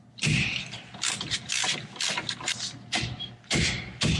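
Ratchet wrench loosening the 13 mm bolts on a Jeep Wrangler TJ front brake caliper: a run of sharp metallic clicks and knocks, with heavier knocks about half a second in and near the end.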